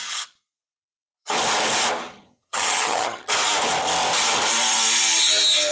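Pneumatic jigsaw with a metal-cutting blade sawing through the sheet-steel floor of a pickup truck bed. It runs in two short bursts, then steadily from about two and a half seconds in, with a steady whine coming in near the end. It is cutting poorly.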